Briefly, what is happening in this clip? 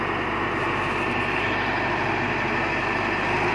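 Tractor-mounted pile-boring rig at work: the tractor's diesel engine runs steadily, driving the drill.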